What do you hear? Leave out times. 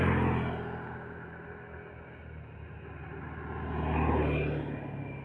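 Motor vehicles passing on the road close by, one after another.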